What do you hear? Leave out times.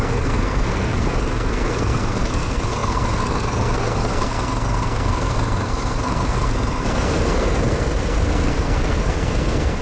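Honda XL 600 R single-cylinder enduro motorcycle engine running steadily while riding along a gravel track, heard from on the bike.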